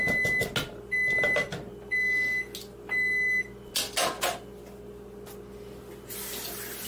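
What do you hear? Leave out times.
Microwave oven's end-of-cycle alert.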